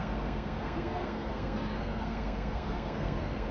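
Steady low rumble of a lecture hall's air-conditioning.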